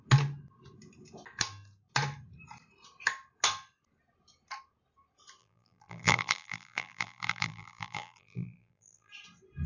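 Sharp clicks and taps of a Milton Thermosteel bottle's plastic flip-top lid and steel parts being handled and opened, with a quick run of clicks about two-thirds of the way in and a dull knock near the end.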